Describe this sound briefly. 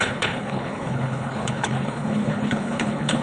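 Hammer blows on a steel bar held against the front axle spindle of a Kubota L2201 tractor: a long run of sharp metallic taps and clinks, with one heavier knock, as the seal on the spindle is driven.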